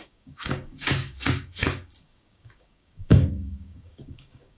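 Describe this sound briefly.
Trading cards being handled on a playmat.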